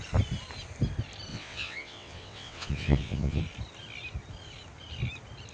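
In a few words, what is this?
birds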